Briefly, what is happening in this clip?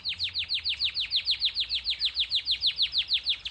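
Birds chirping in an aviary.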